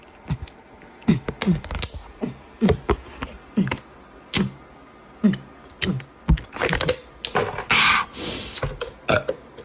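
Gulping a drink from a plastic bottle held right at the microphone: a run of sharp, clicky swallows and crackles of the plastic, about two a second, with two longer hisses near the end.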